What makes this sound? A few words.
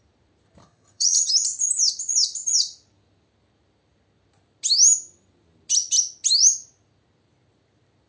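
songbird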